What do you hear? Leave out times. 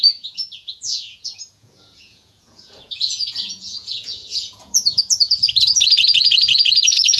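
Goldfinch × canary hybrid (mule) singing.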